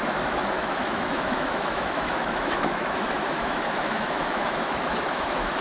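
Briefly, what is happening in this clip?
Shallow river flowing steadily over a gravel and stone riffle.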